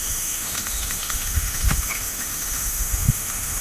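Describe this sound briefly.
Outdoor ambience.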